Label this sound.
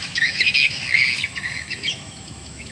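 birds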